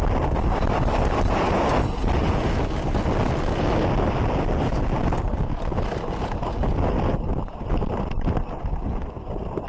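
Loud, steady wind buffeting on the microphone of a camera riding on a fast-moving horse-drawn cart, with a dense rumble underneath; it eases briefly near the end.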